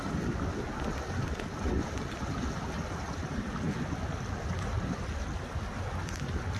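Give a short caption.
Several outboard motors on a large speedboat run at low speed as the boat pulls away from the dock, with the propellers stirring the water.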